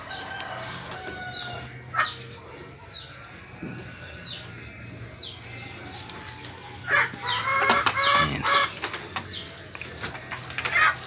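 Domestic poultry calling: faint, repeated short high chirps, then a loud, pulsed, many-pitched call about six and a half seconds in and another near the end.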